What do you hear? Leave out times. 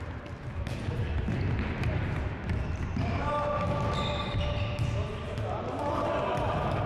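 Indoor five-a-side football being played in an echoing sports hall. Players shout and call to each other, and the ball is kicked and bounces with sharp thuds off the hard court.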